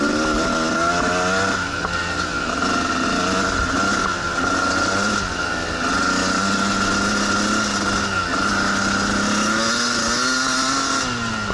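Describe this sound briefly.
Two-stroke dirt bike engine being ridden on a trail. Its pitch rises and falls as the throttle opens and closes, with a few deeper dips where it drops low and climbs again.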